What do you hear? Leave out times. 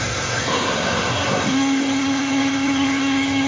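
Pro Light benchtop CNC mill cutting a block of machinable wax: a steady machine whine from the spindle and axis drives, made of several tones that shift in pitch a few times as the cut moves along.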